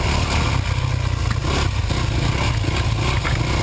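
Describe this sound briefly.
Dirt bike engine running under way on a rough trail, recorded on board, with the throttle rising and falling and a heavy low rumble.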